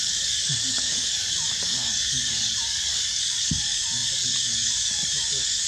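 Steady high-pitched insect chorus droning in forest, with one brief click a little past halfway.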